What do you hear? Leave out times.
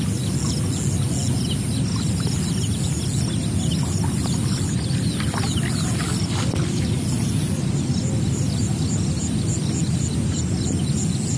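Outdoor marsh ambience: a steady low noise under a faint, continuous high-pitched insect chirring.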